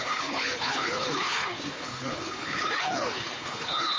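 Several children talking at once around the stall, their high-pitched voices overlapping in excited chatter.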